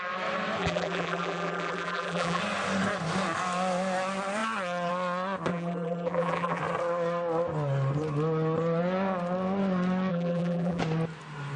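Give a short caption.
Renault Clio R3 rally car's 2.0-litre four-cylinder engine driven hard: revving up through the gears, its pitch climbing and dropping at each shift, with a few short lifts off the throttle.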